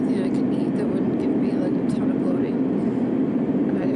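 A steady, loud low hum runs through, with a woman's voice faintly heard over it.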